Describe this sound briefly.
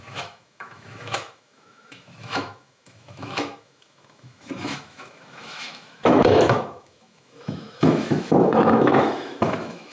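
Timber being handled and worked.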